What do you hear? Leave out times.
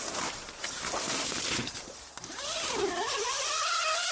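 Nylon sleeping bag and tent fabric rustling in repeated bursts as a person moves, and a zipper being drawn open.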